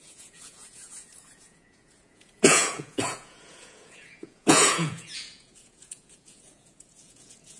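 A person coughs: a double cough about three seconds in, then another cough about two seconds later.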